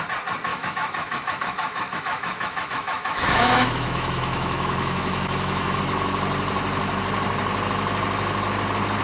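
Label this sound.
truck engine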